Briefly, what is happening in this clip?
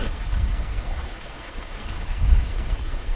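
Wind gusting on the microphone.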